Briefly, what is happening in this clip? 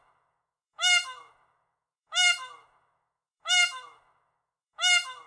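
Peacock call: a short, loud cry that falls slightly in pitch and fades quickly.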